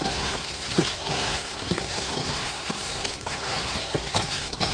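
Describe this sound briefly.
Plastic-gloved hands tossing shredded cabbage salad in a stainless steel bowl: irregular crinkling of the plastic gloves and rustling of the wet vegetables, over a steady background hiss.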